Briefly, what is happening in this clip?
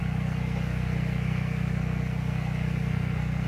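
An engine running at a steady speed: an even, low drone that does not change in pitch.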